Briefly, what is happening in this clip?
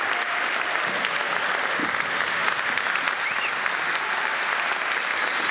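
Audience applauding steadily, with a few cheers rising and falling in pitch over the clapping.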